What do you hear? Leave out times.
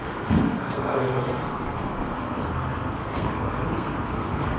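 Insects chirring steadily, a high, evenly pulsing drone.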